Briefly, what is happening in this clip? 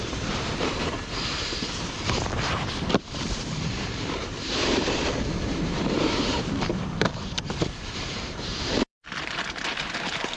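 Wind buffeting the microphone over the rumble and scrape of a snowboard sliding on snow.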